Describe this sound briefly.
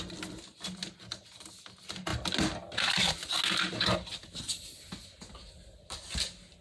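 Hands handling a metal pen tin and a cardboard pen box on a desk.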